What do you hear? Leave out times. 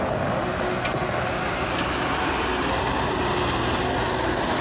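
John Deere 260 skid steer's diesel engine idling steadily.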